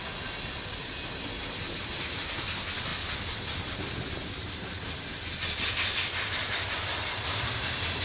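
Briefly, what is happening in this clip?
Freight cars of a passing train, tank cars, covered hoppers and coil cars, rolling by close up with steady wheel and rail noise and a high hiss.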